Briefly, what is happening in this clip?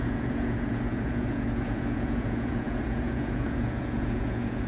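Railway station ambience: a steady low rumble with a constant droning hum.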